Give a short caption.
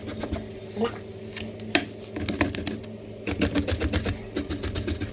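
A knife scraping the scales off a whole red fish on a wooden cutting board: fast, repeated rasping strokes, over a steady low hum.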